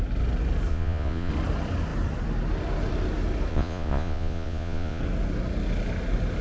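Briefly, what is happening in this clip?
City street traffic: cars driving past, heard as a steady low rumble with road noise.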